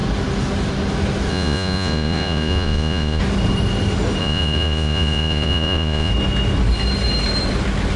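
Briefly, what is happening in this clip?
TTC streetcar running, with a steady low hum and rumble.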